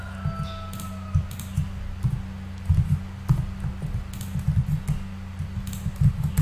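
Computer keyboard keys and mouse buttons clicking in irregular bursts as shortcuts are pressed, over a steady low hum.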